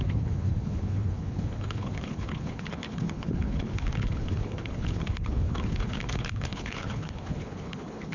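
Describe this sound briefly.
Rolling thunder.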